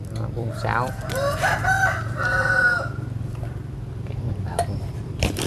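A rooster crowing once: a single call of about two seconds that starts about half a second in, rising at first and then held.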